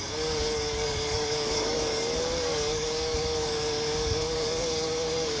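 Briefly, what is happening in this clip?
Parrot Anafi quadcopter hovering, its propellers giving a steady buzzing hum that wavers slightly in pitch as the motors hold it against gusty wind.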